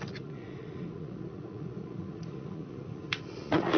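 Tools and bits being handled: a light click just after the start and another about three seconds in, then a short clatter of hard pieces knocking together near the end, over a steady low hum.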